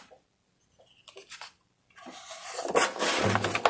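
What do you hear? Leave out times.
A page of a hardcover picture book being turned by hand: a couple of short faint rustles.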